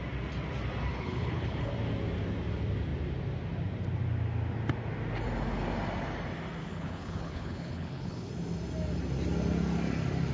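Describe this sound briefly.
Road traffic rumbling steadily.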